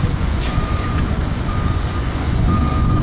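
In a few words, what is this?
backup alarm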